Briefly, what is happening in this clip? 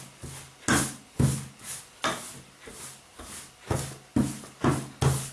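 Wooden rolling pin with rotating handles rolled back and forth over dough on a table: a rubbing rumble with a knock at each stroke.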